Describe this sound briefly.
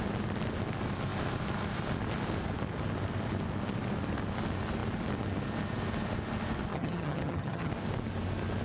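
Vibratory pile-driving rig running with a steady low hum, wind buffeting the microphone.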